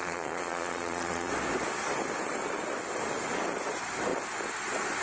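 Diesel engine of heavy earthmoving equipment running steadily.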